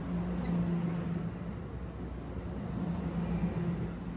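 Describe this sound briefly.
NJ Transit Multilevel double-deck passenger coaches rolling past as the train departs.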